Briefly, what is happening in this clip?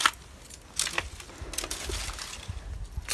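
Footsteps crunching through dry leaves, twigs and weeds: scattered crackles and snaps.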